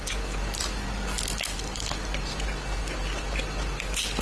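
Crisp cracks and crackles of fresh wumi stalks (water bamboo swollen with black smut) being snapped and peeled apart by hand: a handful of sharp snaps, a few of them bunched together around one and a half seconds in and again near the end.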